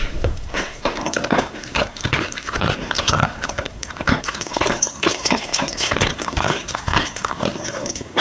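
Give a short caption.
Siberian husky eating dry kibble from an automatic feeder's tray: irregular crunching and clicks, with its collar tags jingling.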